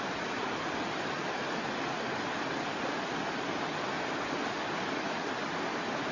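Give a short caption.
Waterfall rushing: a loud, steady wash of water noise that does not change.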